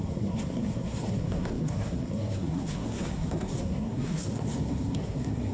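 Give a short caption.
Irregular soft scrapes, ticks and rustles of hands working food in a plastic basin, over a steady low machine hum.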